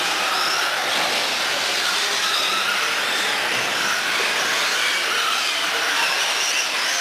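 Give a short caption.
Several electric RC trucks racing on a dirt-style track, their motors whining and the pitch of each whine rising and falling as they accelerate and slow, over a steady hiss.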